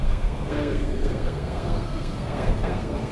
some people chatting, cars passing by